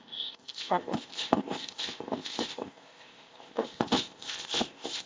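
Stone roller crushing fresh green peppercorns with turmeric powder on a flat stone grinding slab (ammi): rapid, irregular cracking and scraping strokes as the berries are crushed against the stone, with a short pause around three seconds in before the rolling starts again.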